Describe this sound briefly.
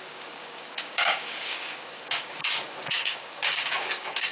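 Rolling pin rolling back and forth over thin semolina dough on a wooden board, knocking against the board in irregular light clacks, about a dozen of them.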